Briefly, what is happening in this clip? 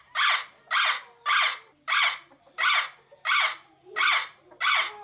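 A parrot calling: a gliding call.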